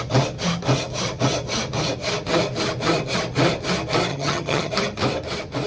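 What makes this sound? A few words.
hand saw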